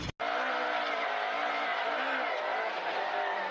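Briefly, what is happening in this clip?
Rally car engine revving up and down as the car slides through a wet corner.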